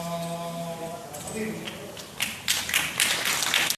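A man singing a Javanese tembang holds a long note that ends about a second in. From about halfway, the audience breaks into clapping.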